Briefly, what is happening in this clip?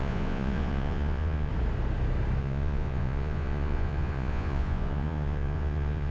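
Steady low rumble of a vehicle in motion, engine and road noise.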